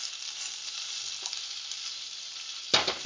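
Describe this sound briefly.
Thin slices of guanciale sizzling gently in a pan as their fat renders over very low heat.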